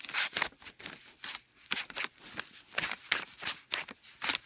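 Pen scratching across lined notebook paper in quick, irregular strokes while writing a Chinese character.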